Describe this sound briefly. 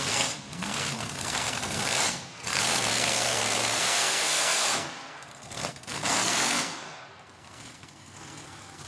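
Mud-bog truck engines revving hard, the pitch climbing and falling, with a few brief breaks.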